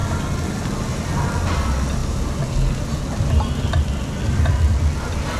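Beef sizzling on a tabletop Korean barbecue grill plate, a steady frying hiss over a low rumble, with a few light clicks as scissors and tongs work the meat.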